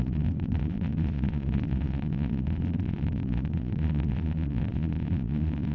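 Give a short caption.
Boeing 737's twin jet engines spooling up to takeoff thrust, heard from inside the cabin.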